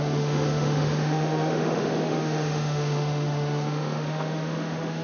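Lada Niva 4x4's engine running with a steady low hum as the vehicle crawls away slowly through mud and leaves, heard close behind its exhaust.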